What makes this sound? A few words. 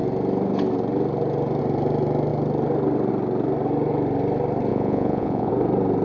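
lawn mower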